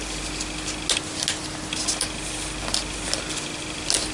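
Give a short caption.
Die-cut paper leaves being handled and pressed down onto a card on a craft mat: scattered light taps, clicks and paper rustles.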